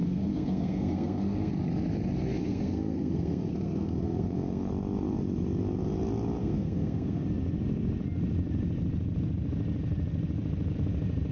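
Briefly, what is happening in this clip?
Several racing motorcycles running together on a track, their engines revving, with the pitch rising and falling as the group rides past.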